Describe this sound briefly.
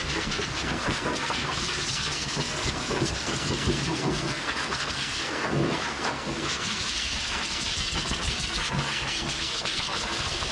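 High-velocity dog grooming dryer blowing air through its hose and nozzle onto a wet schnauzer's coat: a steady airy hiss with a low hum, drying the dog after its bath.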